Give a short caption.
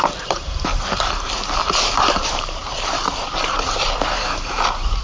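Metal ladle scraping and clinking against a metal wok while steaming liquid is stirred in it, with irregular sharp knocks throughout over a faint hiss.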